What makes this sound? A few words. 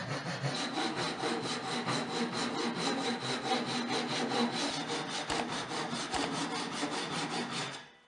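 hand saw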